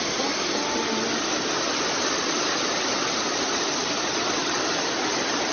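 A waterfall pouring over a long, low dam, the water rushing in a steady, unbroken noise.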